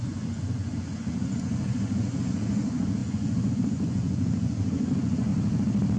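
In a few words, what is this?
engine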